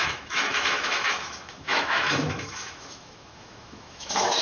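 Coins jingling and a small leather pouch rustling as they are handled, in three short bursts, the loudest near the end.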